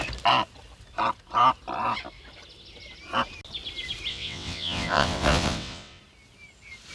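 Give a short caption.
Farmyard poultry calling: a domestic goose honking.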